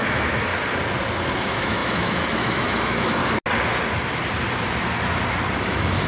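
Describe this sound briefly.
Road traffic passing, cars and vans going by, with the sound changing abruptly several times.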